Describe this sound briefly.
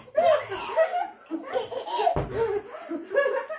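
Several people, adults and children, laughing and giggling together in short bursts.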